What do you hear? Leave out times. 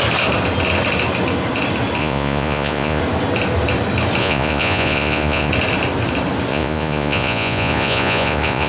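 A siren wails, falling.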